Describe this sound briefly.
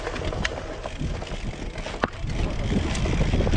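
Cyclocross bike ridden over a rough dirt course: wind rushing on the microphone and tyres on dirt, with frequent sharp rattles and clicks from the bike over bumps.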